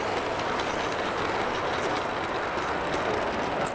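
LGB G-gauge model train rolling past close by: a steady rolling rush of wheels on track, with light scattered clicking.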